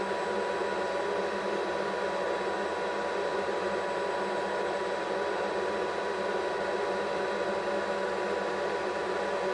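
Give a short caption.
Steady mechanical whir of a film projector running, with a constant hum of fixed high tones and no change throughout.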